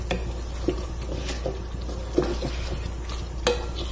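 Wooden spatula stirring mutton pieces in a yogurt gravy in a non-stick karahi, with irregular scrapes and knocks against the pan over the sizzle of the frying mixture.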